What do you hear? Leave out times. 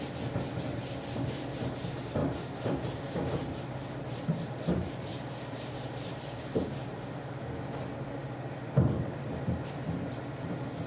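Boning knife cutting and scraping through a pork leg on a stainless-steel table, with scattered knocks and thumps as the meat is handled and turned.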